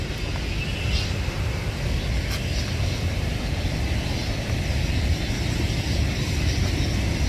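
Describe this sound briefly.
Steady outdoor noise of rain falling on an open umbrella: an even hiss with a constant low rumble underneath and a few faint ticks.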